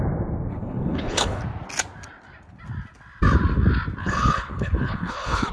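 A flock of crows and ravens cawing loudly from about three seconds in. Before that come the fading end of a 12-gauge shotgun shot and two sharp clicks about half a second apart.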